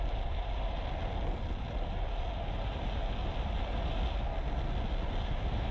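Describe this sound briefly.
Steady rushing road noise from a gravity speed trike coasting fast downhill: its wheels rolling on asphalt, with wind buffeting the microphone.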